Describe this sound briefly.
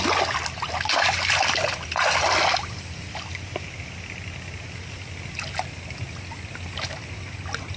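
Shallow muddy water splashing and sloshing as a woven bamboo plunge-basket fish trap is pressed down into it and hands grope about inside.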